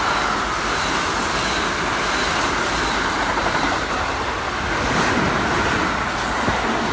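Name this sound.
train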